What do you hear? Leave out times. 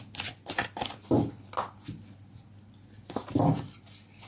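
A deck of tarot cards being shuffled by hand.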